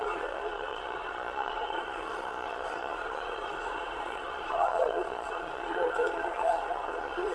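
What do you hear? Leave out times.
A Yaesu FT-450 transceiver tuned to CB channel 27.185 MHz is receiving. Faint, hard-to-make-out voices from stations on the band come and go through a steady radio hiss.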